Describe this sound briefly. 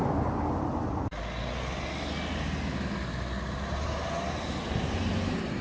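Vehicle noise in three hard-cut segments.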